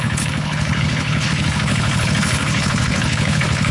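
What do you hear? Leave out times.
Kubota RT120 walking tractor's single-cylinder diesel engine running steadily under load while tilling, fainter as it moves off across the field and louder again as it comes back.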